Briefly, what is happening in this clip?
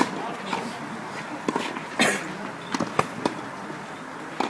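Tennis balls struck by rackets and bouncing on a clay court: sharp pops at irregular intervals through a rally.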